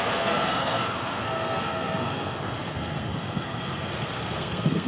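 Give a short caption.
Boeing 777 jet engines at takeoff thrust during the takeoff roll on a wet runway: a steady jet roar with a whining fan tone that slowly falls in pitch as the aircraft moves away. The sound fades gradually.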